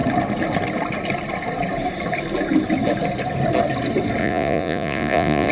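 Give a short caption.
Scuba regulator breathing heard underwater.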